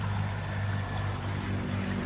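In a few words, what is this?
car engine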